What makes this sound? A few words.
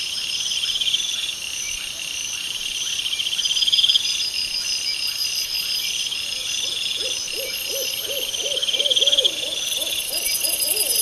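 crickets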